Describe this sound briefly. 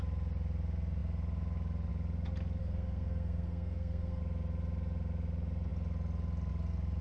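IHI 9VX-3 mini excavator's small diesel engine running steadily under load as it digs, with about four short sharp knocks scattered through.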